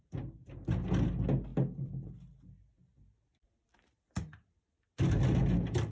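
Two loud thuds, about a second and five seconds in, each dying away over a second or so, with short sharp knocks before each of them.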